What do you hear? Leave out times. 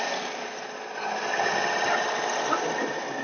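Radio-controlled tipper truck driving over loose dirt: a steady whirring of its small electric drive motor and gears.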